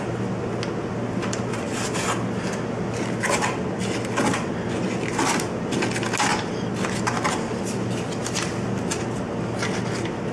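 Scraping and rubbing of a paper-wrapped business card smearing clear silicone over a wooden panel: a run of short irregular strokes, the loudest about six seconds in.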